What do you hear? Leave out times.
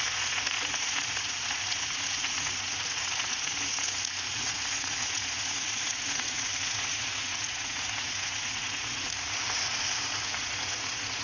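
Freshly washed spinach leaves sizzling in a hot non-stick frying pan on top of fried onions and green chillies.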